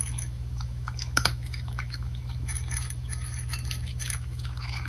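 A cat crunching dry kibble from a ceramic bowl: faint, irregular crunches and clicks, with one sharper click about one and a half seconds in.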